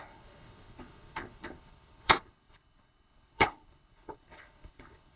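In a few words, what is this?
file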